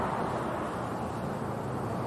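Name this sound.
traffic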